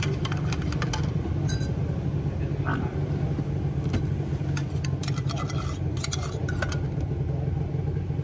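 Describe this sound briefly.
Metal spoons stirring and clinking against stainless steel cups, many light sharp ticks, over a steady low mechanical hum.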